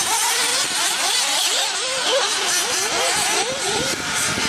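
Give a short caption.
Several 1:8 scale radio-controlled racing buggies running on the track, their small engines revving up and down in constantly rising and falling, overlapping high-pitched whines.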